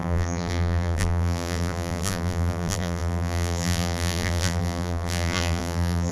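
A few faint, scattered small clicks from a screwdriver and wires being worked into a screw terminal block, over a low rustle of handling.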